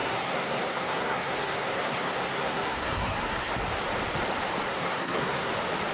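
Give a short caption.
Spring meltwater stream running fast over rocks in small rapids: a steady, even rush of white water.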